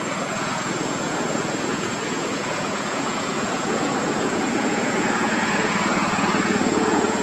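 Steady drone of a running engine, with a fine, even low pulsing and a thin high whine above it.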